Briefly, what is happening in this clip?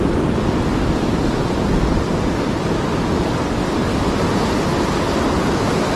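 Ocean surf washing onto the beach, with wind rumbling on the microphone.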